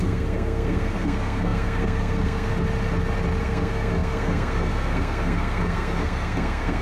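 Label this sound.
truck engine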